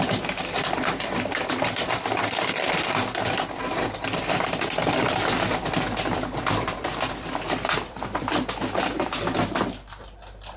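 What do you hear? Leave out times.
Rustling and crinkling of pet rats scrabbling through loose cage bedding.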